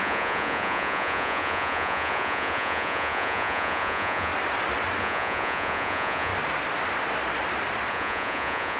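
Large audience applauding steadily. Near the end an orchestra starts playing under the clapping.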